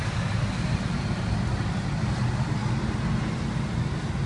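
Steady low rumble of street traffic, with engine noise running continuously and no single event standing out.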